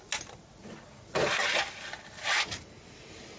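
Scattered light clicks and a soft rustle as a plastic cutting mat is handled and lifted out from the Cricut Expression cutting machine after it has unloaded.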